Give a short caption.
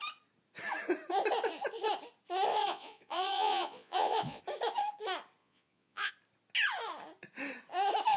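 A baby laughing in about six fits of rapid, high-pitched giggles, separated by short pauses.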